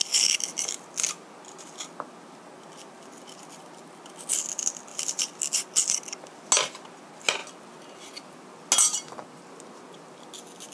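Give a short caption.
A small knife carving into a raw potato slice held in the hand, cutting out its hollow, hard core: bursts of short crisp scrapes and cuts with a few sharp clicks and pauses between.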